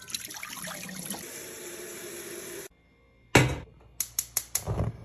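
Tap water running into a stovetop kettle, its pitch rising slightly as the kettle fills. After a break, a loud clunk as the kettle is set on a gas hob, four quick ticks of the burner igniter, and a short soft whoosh as the burner lights.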